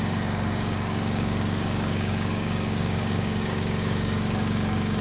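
Sakura Storm D9000E portable generator's engine running steadily under a load of about 33 amps from a load bank.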